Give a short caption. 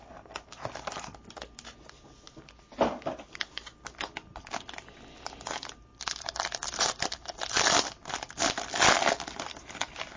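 A trading-card box being opened and its foil-wrapped pack torn open by hand: irregular rustling, crinkling and tearing of foil and cardboard.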